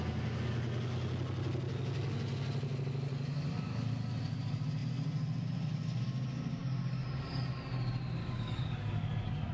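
Two Class 68 diesel-electric locomotives moving off along the platform, their Caterpillar V16 diesel engines running with a deep, steady throb. A thin high whine rises slowly, then falls away over the last few seconds.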